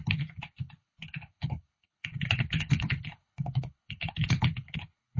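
Typing on a computer keyboard: runs of quick keystrokes with short pauses between them, one longer pause about one and a half seconds in.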